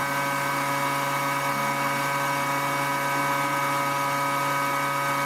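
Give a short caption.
Sandblasting gun in a blast cabinet: a continuous hiss of air and grit stripping rust from a steel knife blade, over a steady machine hum.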